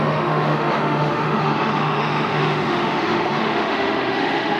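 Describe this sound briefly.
The MPX light aircraft's 235 hp piston engine and propeller droning steadily as it flies past.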